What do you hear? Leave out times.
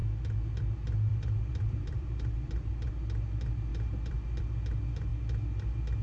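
SILVEL diesel air heater running in its warm-up toward full heat: a steady low hum from the blower and burner, with the fuel pump ticking at an even, fast rate.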